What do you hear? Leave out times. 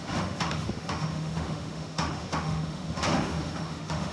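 Dense, irregular clanking and knocking of metal motorcycle parts being handled and pulled apart, over a steady low hum.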